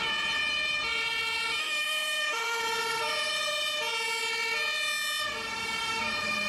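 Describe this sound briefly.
German two-tone fire-engine siren (Martinshorn) sounding, alternating high and low.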